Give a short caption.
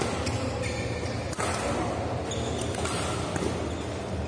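Badminton doubles rally.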